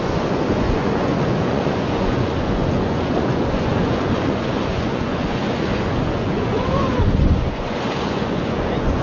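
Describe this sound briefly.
Sea surf breaking and washing over shore rocks.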